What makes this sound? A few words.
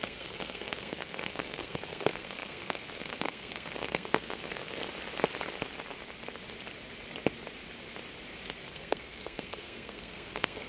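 rain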